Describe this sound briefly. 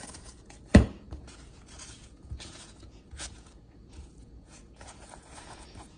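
Trading cards being handled and sorted by hand: faint rustling and sliding of card stock.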